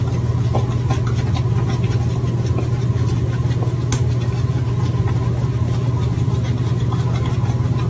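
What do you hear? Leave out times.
Shaving brush lathering soap onto the face and neck: faint, soft scratchy brushing strokes over a steady low hum, which is the loudest sound.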